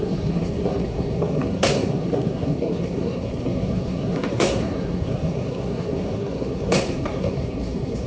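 Three sharp clicks, two to three seconds apart, from moves in a fast chess endgame as the players alternate turns, over a steady low room hum.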